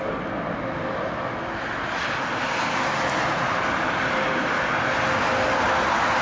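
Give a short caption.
Airbus A350's twin Rolls-Royce Trent XWB turbofan engines at climb-out after takeoff: a continuous jet roar that swells and eases in slow waves as the airliner passes.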